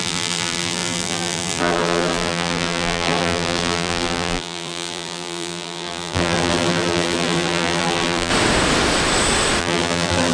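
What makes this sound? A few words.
steel plate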